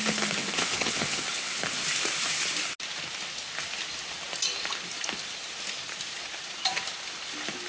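Steady rain pattering on wet ground. After a cut about two and a half seconds in, steel plates are scrubbed by hand over a steel basin, with a few light metallic clinks over the rain.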